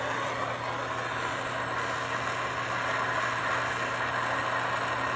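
Handheld gas soldering torch burning with a steady hiss, its flame heating a copper pipe fitting for sweat-soldering. A steady low hum sits underneath.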